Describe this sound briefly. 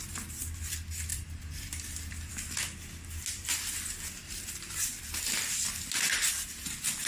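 Styrofoam packing being handled and lifted apart.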